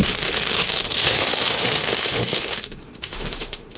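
A plastic potato chip bag crinkling and crackling as it is handled and set aside, dying away about three seconds in.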